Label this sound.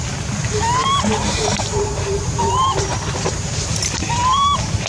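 monkey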